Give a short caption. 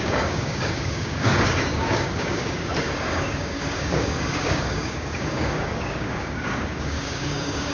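Freight train rolling past: wagon wheels knocking over the rail joints, with a thin high wheel squeal that comes and goes.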